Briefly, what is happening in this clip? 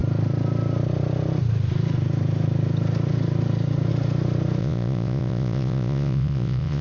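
Motorcycle engine running steadily under way, heard from on board. Its note dips and shifts a few times as the throttle changes.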